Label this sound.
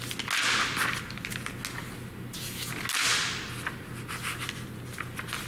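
page turning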